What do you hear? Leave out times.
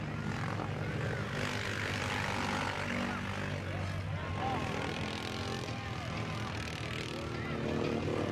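Several ATV engines revving hard, rising and falling unevenly as the quads churn through deep mud.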